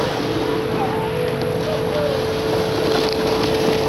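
Steady mechanical drone with a constant hum under it, unchanging in level.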